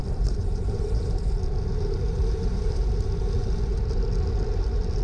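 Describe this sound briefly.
Steady rumble of wind rushing over a bike-mounted action camera's microphone, with road and tyre noise, as a road bike rides in a racing pack at about 25 mph. Scattered short ticks sound over it.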